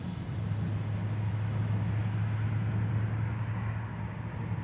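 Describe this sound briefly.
Steady road noise heard inside a moving car on a wet highway: tyre hiss and a low engine and road hum.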